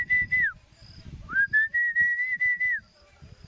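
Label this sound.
whistling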